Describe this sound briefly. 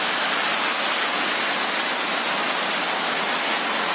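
Heavy hail and rain falling on paving and a flooded road, a loud, dense, steady hiss.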